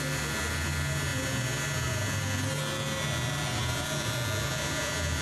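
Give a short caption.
Electric hair clippers running with a steady low hum while trimming short hair at the back of the head and neck.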